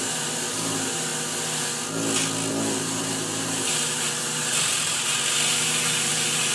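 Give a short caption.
5-inch Harbor Freight bench grinder running, its motor humming steadily, as a head bolt's threads are held against the spinning nylon bristle wheel to scrub off thread sealant.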